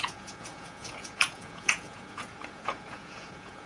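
A person chewing a mouthful of food close to the microphone, with soft wet mouth clicks and smacks every half second or so.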